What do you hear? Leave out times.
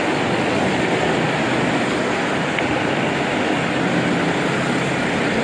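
Steady hum of road traffic.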